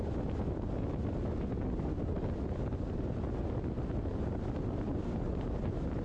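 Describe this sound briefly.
Steady wind rush and tyre noise from a car driving at highway speed, with wind buffeting the microphone.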